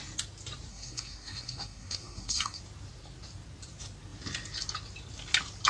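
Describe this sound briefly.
Someone chewing a Subway sandwich: quiet wet mouth sounds and small clicks.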